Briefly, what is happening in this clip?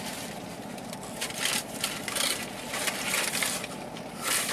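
Crunching and crackling from eating a crispy fried chicken sandwich, with rustling of its paper wrapper.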